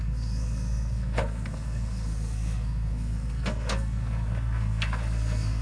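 Tracked excavator's diesel engine running steadily with a low hum while it digs planting mounds, with a few short knocks from the machine's work.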